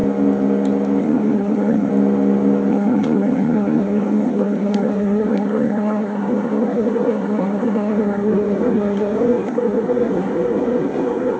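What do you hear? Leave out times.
Steady electrical hum with several fixed tones, unchanging throughout, with a few faint ticks.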